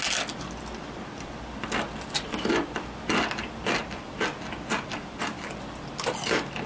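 Crunching of a Paqui One Chip Challenge tortilla chip as it is bitten and chewed, close to the microphone. The crisp crunches come about two a second and are loudest at the first bite.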